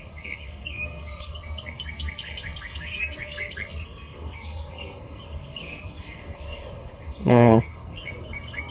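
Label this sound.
birds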